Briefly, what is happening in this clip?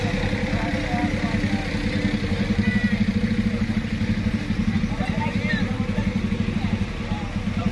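Vehicle engine running steadily at a low pitch, with people's voices in the background.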